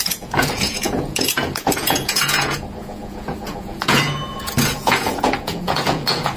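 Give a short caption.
Metal pipe-fitting elbows clinking and clattering as they are handled, many small metallic knocks, some ringing briefly. A low hum comes and goes underneath.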